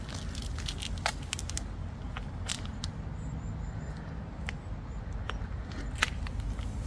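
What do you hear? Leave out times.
Scattered footsteps and small clicks and rattles over a steady low rumble.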